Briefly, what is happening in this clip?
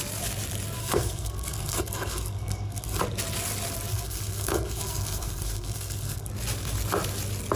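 Kitchen knife cutting fresh red chilies on a wooden cutting board: faint, sharp knocks of the blade against the board, spaced irregularly.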